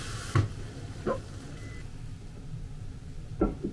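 Octopus fried rice sizzling in a frying pan, stopping abruptly about half a second in. A few faint light knocks follow against quiet room tone.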